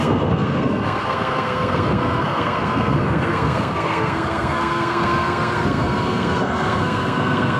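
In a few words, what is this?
electric motorbike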